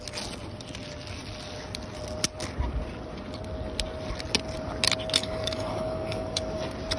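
Close handling noise: a padded jacket rubbing and rustling against the phone's microphone, with scattered clicks and crackles. A faint steady hum runs underneath and grows slightly louder.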